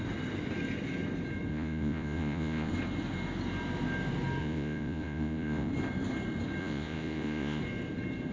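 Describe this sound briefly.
Freight train's container wagons rolling past close by: a steady rumble of steel wheels on rail.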